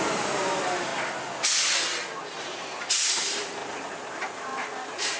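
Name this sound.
garbage truck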